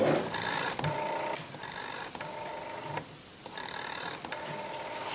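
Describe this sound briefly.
Corded telephone placing a call: a tone from the handset that sounds in short spells broken by gaps.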